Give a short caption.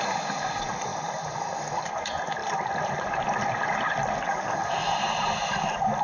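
Scuba diving heard underwater through a camera housing.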